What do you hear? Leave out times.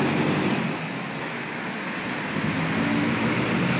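Street traffic with heavy diesel dump trucks passing.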